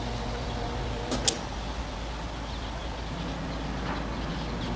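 Heavy machinery engine running steadily as a low rumble, with one short, sharp knock about one and a half seconds in.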